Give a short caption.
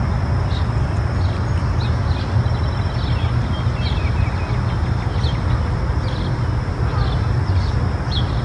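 Outdoor ambience: a steady low rumble of outdoor noise.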